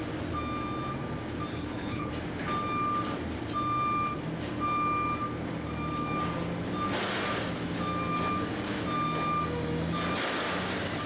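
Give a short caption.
A work vehicle's back-up alarm beeping in an even on-off rhythm over its running engine.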